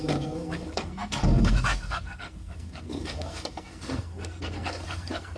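A dog panting close to the microphone, quick irregular breaths, with one loud low thump about a second in.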